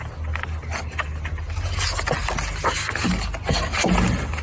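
Pages of a hardback picture book being turned and handled on a wooden table: paper rustling and scraping with scattered light clicks and knocks, over a steady low rumble.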